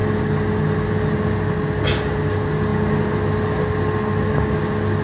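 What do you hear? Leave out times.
Steady low electrical hum.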